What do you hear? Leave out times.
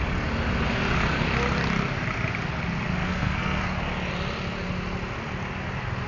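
Road traffic going by.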